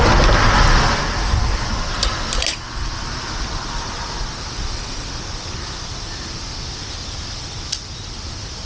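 Wind buffeting the microphone as a low, uneven rumble that eases after about two seconds into a quieter steady rush. A single sharp click comes near three seconds in, and a faint one near the end.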